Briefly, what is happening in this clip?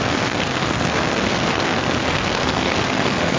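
Onboard sound of an Easy Glider Pro RC motor glider in flight: a loud, steady rush of airflow over the plane-mounted camera's microphone, with a faint steady hum from the electric motor and propeller.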